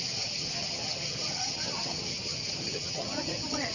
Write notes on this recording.
At the entrance area of the Venice Biennale 2022 - the sound of cicades and the voices of international visitors waitingin line at the tills to receive their tickets. international soundscapes and art enviroments